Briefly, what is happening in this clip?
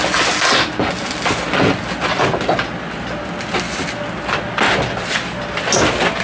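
Old wooden kitchen cabinet being pulled apart by hand: scattered knocks and clatters.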